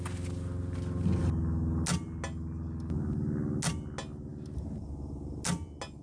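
Three shots from a .177 Benjamin Marauder Gen 1 pre-charged pneumatic air rifle firing 12.5-grain NSA slugs, tuned below 12 ft-lb for low velocity. The shots come about two seconds apart over a steady low hum.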